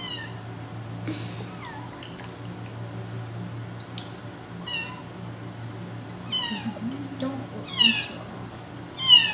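Very young kitten mewing repeatedly while held in bath water: short, high cries that fall in pitch, a few scattered early on, then louder and coming every second or so in the second half.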